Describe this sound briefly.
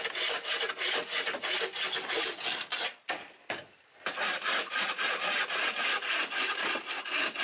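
Hand saw cutting bamboo: quick, even back-and-forth strokes in four bouts, with brief pauses between them.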